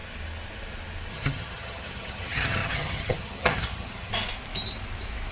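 A few light clinks and taps from handling an airbrush and its metal paint cup while the paint is stirred and the tools are set down and picked up, over a low steady hum.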